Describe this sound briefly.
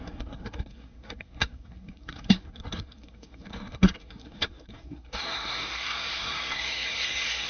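Sharp plastic clicks and taps as a Thomas Trackmaster toy engine's body and chassis are snapped together by hand.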